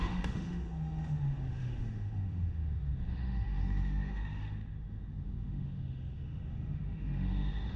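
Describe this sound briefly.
Abarth 595 Turismo's tuned turbocharged 1.4-litre four-cylinder through an Akrapovic exhaust, accelerating hard through the gears inside a tunnel. The revs climb and drop back at each shift, echoing off the tunnel walls.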